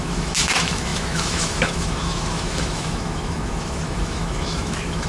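Paper and foil gift wrapping being handled and pulled open, with a sharp crinkle about half a second in and a few lighter rustles and clicks after, over a low steady hum.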